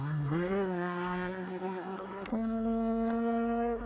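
Race car engine at high revs: its pitch dips, then climbs as it pulls through a gear. Partway through there is an abrupt change to a steady, sustained high engine note held at constant revs.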